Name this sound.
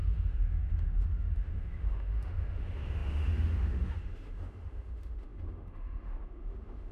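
car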